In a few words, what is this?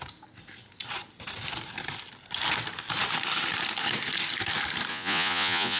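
paper wrapper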